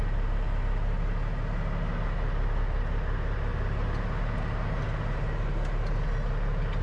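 CAT C15 diesel engine of a Peterbilt 379 running steadily, a low rumble heard from inside the cab.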